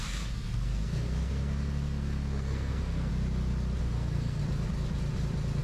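Nissan 300ZX's VG30DE V6 engine running steadily just after starting up, its idle pitch shifting a little in the first couple of seconds.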